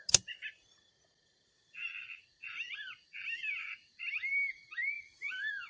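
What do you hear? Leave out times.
A fading rush of noise.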